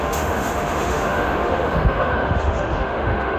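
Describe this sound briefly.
Intermodal freight train rolling away along the track, a steady rumble of wheels on rails that slowly fades as it recedes.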